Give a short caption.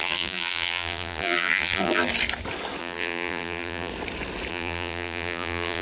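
Seafood pasta sauce sizzling and bubbling on a wide round griddle pan, with metal spatulas scraping and clattering against the pan as linguine is tossed through the clams and scallops.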